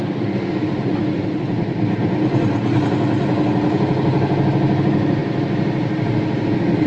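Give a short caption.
1962 Ford F-350 engine running as the truck is driven, heard from inside the cab.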